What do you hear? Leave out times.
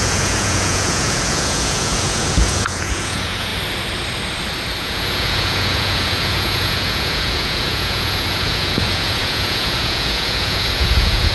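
Steady wind noise blowing over the microphone in high wind.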